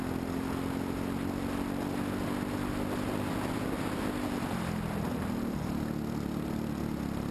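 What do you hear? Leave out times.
Briggs & Stratton LO206 single-cylinder four-stroke kart engine running flat out, heard from on board.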